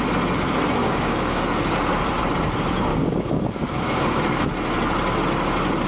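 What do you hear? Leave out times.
John Deere 3650 tractor's six-cylinder diesel engine running steadily while towing a tipping trailer with its body raised to empty a load.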